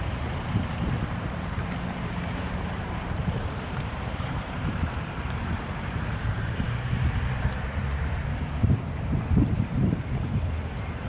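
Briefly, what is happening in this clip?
Low rumbling wind noise on the microphone, with a few brief thumps.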